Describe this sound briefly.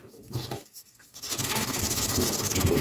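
Sandpaper rubbed rapidly back and forth by hand over a cleaver's wooden handle: a fast, scratchy rasping in two spells.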